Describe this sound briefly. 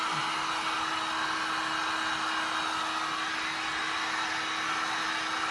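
Handheld heat gun running steadily: an even rush of blown air with a constant low hum from its motor.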